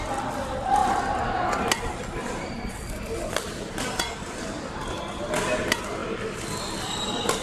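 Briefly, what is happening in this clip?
Badminton rackets hitting shuttlecocks again and again in a multi-shuttle feeding drill, with quick footsteps on the court, and voices in the background.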